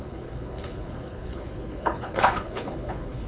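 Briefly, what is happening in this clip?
Handling noise from trading cards and their packaging.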